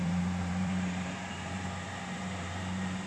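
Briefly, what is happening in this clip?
Kubota DC-70 combine harvester's diesel engine running steadily as the machine tracks through deep paddy mud.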